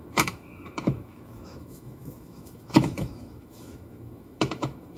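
Sharp plastic clicks and knocks, about seven at irregular intervals, from handling the Nissan Tiida's glovebox and cabin-filter housing trim.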